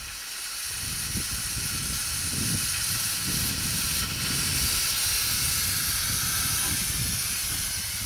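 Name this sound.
steam locomotive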